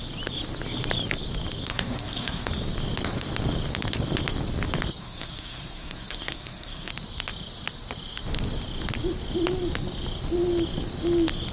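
Campfire crackling with irregular sharp pops, over a steady chirring of crickets. Near the end an owl hoots three times.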